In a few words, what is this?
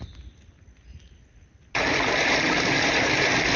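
stream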